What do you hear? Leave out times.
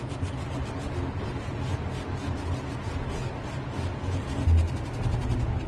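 An abrasive pad rubbed against a turned wooden vase spinning on a wood lathe, a steady scratchy hiss over the lathe's low motor hum.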